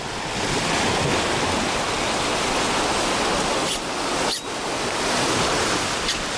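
Small surf waves washing up and draining back over a sandy beach at the shoreline, swelling and easing in a steady wash, with a few light clicks in the second half.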